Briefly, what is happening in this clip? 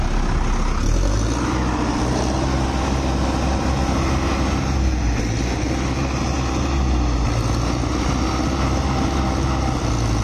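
Sonalika DI 750 tractor's diesel engine running hard under load as it tries to pull free while stuck in deep mud.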